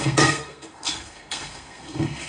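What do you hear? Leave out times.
Wire whisk beating brownie batter in a glass bowl: irregular clinks and scrapes of the metal whisk against the glass.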